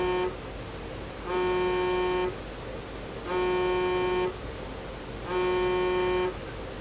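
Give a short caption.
Smartphone buzzing on a wooden table for an unanswered incoming call.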